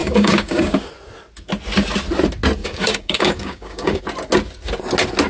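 Irregular clicks and light knocks of hands handling the plastic body and parts of an RC rock crawler.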